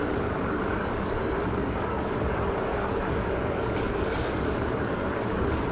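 MTR Island Line M-train running at speed, heard from inside the carriage in a tunnel: a steady rumble of wheels on rail, with a few faint clicks over the rails.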